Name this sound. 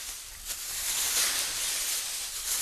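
leaves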